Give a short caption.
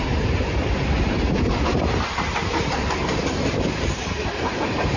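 Freight train cars, covered hoppers and tank cars, rolling steadily past: a continuous rumble with wheels clicking over the rail joints.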